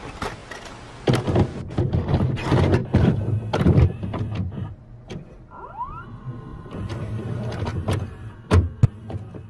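Video cassette recorder mechanism loading and starting a tape, heard as a string of clunks and clicks over a faint hiss and a low motor hum. A short rising whine comes about five and a half seconds in, and the sound fades out at the end.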